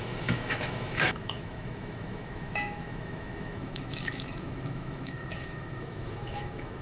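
Kitchen handling sounds: a sharp knock about a second in, as a metal tray is set down on a stone counter. Small clicks and taps of a glass container and seasoning jars follow, then a soft rustle near the end as shredded vegetables are tipped into the glass container.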